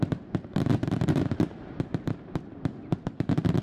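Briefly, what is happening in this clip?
Aerial fireworks shells bursting overhead in rapid, overlapping bangs.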